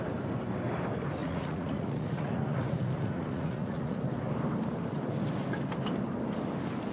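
Steady rushing roar of a Blue Angels F/A-18 Hornet's jet engines during a low smoke-trailing pass, mixed with wind on the microphone.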